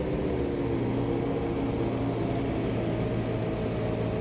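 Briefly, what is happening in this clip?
Off-road 4x4's engine straining under load while being pulled out on a recovery strap.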